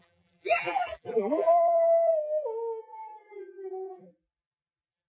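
Puppy howling: a short rough sound about half a second in, then one long howl that holds its pitch and steps down lower about halfway through, stopping about four seconds in.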